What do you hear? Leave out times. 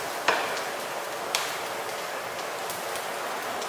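Fried rice sizzling steadily in a hot wok.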